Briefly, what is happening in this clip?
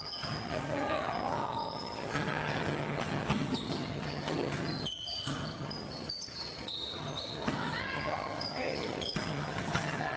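Basketball bouncing on a hardwood gym floor during play, with many short high sneaker squeaks and voices calling out, echoing in the large hall.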